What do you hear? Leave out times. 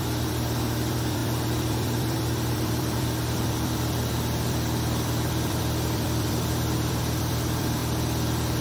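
Zlín Z-42 light aircraft's inverted six-cylinder piston engine and propeller running steadily.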